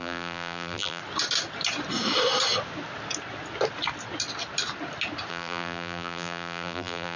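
Eating by hand at close range: a run of sharp smacks and clicks about half a second in, then lighter scattered clicks, as fingers mix rice and curry on a plate and the mouth chews.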